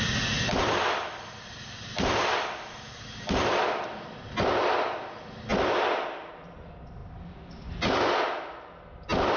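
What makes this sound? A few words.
pistol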